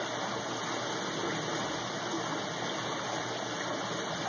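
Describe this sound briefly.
Large fish tank's water circulation and rising air bubbles, a steady even rush of water.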